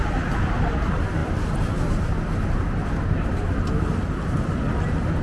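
Steady city street noise: a low traffic rumble with a faint murmur of crowd voices.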